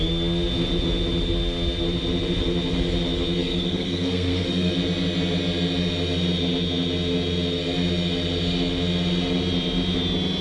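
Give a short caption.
DJI Flamewheel F450 quadcopter's four electric motors and propellers whining steadily in flight, the pitch shifting a little now and then as the throttle changes.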